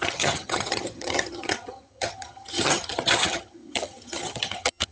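Irregular plastic clicks and rattles of crayons and colour pencils being handled in a plastic art-set case, with the case's lid being shut.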